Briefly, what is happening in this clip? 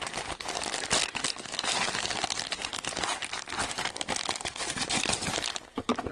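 A shipping bag crumpled and squeezed by hand, crinkling and rustling irregularly as the contents are pulled out.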